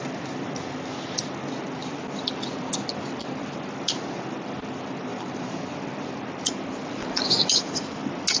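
Small scattered clicks and taps from a folding pocketknife being handled and fitted back together, with a quick run of sharper clicks about three-quarters of the way through and two more near the end.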